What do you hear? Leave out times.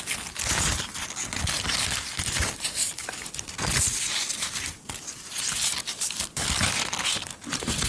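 Close-up paper handling. First come scattered taps and small paper clicks as a label is pressed onto a journal page with tweezers.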